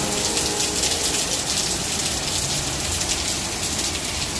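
Heavy rain falling steadily on a paved parking lot, an even, dense hiss.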